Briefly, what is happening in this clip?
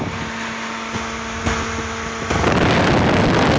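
Electric radiator cooling fan running in a 1997 Toyota RAV4's engine bay with the engine running: a steady rush of air with a low hum that comes and goes.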